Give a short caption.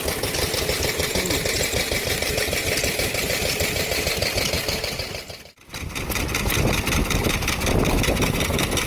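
Vintage single-cylinder stationary engines running steadily with a fast, even beat.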